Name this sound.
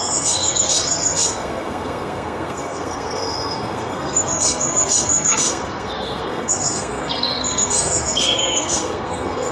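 songbird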